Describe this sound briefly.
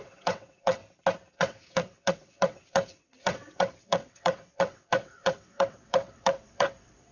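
Cooked beef leg bone knocked end-down against a stainless steel tray again and again to shake out the marrow.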